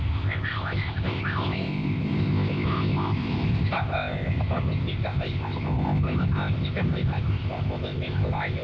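People talking among themselves over a steady low rumble of motor-vehicle engines.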